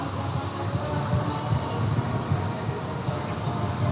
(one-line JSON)
{"title": "brass band Bronkhorst, Netherlands - Harmonie", "date": "2018-07-08 15:45:00", "description": "Brass band in distance. Soundfield mic, stereo decode\nRecording made for the project \"Over de grens - de overkant\" by BMB con. featuring Wineke van Muiswinkel.", "latitude": "52.08", "longitude": "6.17", "altitude": "5", "timezone": "Europe/Amsterdam"}